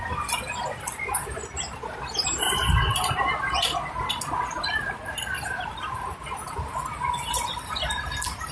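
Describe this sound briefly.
Outdoor city street-and-park ambience: a steady low traffic rumble with scattered short chirps and ticks throughout.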